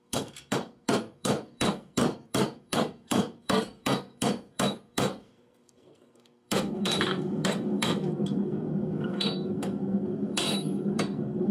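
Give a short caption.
Hand hammer striking a red-hot steel knife blade on an anvil, each blow ringing high off the anvil.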